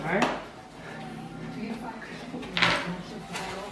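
Cardboard box being opened by hand, its flaps pulled apart and folded back with a scraping rustle just after the start and another, louder one about three seconds in.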